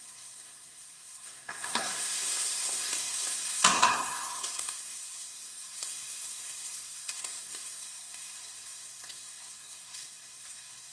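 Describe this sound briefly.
A metal spoon stirring food in a large stainless steel stockpot, knocking sharply against the pot several times, over a steady sizzling hiss from the pot on the gas burner.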